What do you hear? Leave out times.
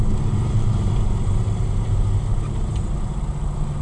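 Car engine and tyre noise heard inside the cabin as the car slows on a wet road and rolls up to a stop.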